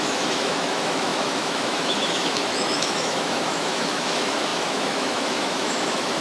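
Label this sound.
outdoor ambience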